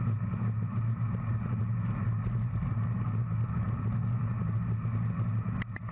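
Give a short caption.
Wind rushing over a bike-mounted camera's microphone at racing speed, a loud steady rumble.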